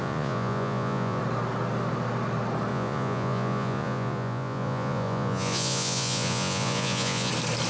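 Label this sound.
water tap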